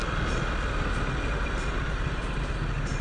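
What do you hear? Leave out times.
Ducati XDiavel S's 1262 cc Testastretta L-twin engine running as the motorcycle rides slowly through town in low gear.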